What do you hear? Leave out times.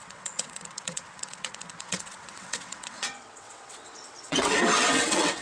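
Two-stroke chainsaw starting up: a run of sharp clicks and knocks.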